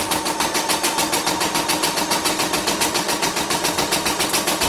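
CNY E960 computerised embroidery machine stitching steadily at 450 stitches per minute: an even, rapid needle ticking of about seven to eight stitches a second over the hum of its motor.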